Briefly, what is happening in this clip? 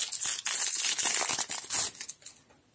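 Hands tearing open and crinkling the foil wrapper of a trading-card booster pack.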